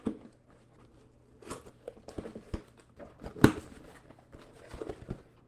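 A cardboard package being opened by hand: irregular crinkling and tearing of cardboard and paper packing, with one sharp crack, the loudest sound, about two-thirds of the way through.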